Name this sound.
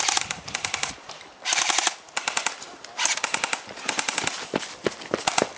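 airsoft rifle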